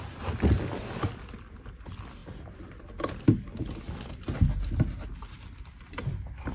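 Irregular knocks, bumps and light clatter as a plastic fold-out tray table is handled, pulled out of a train seat's armrest and unfolded, with handling bumps against the seat.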